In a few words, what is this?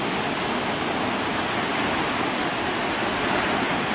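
rushing noise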